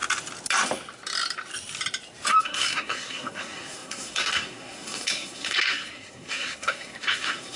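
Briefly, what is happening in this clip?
Ratchet wrench and 22 mm O2 sensor socket clicking and clinking in irregular metallic taps as the oxygen sensor is worked loose from the exhaust manifold catalytic converter.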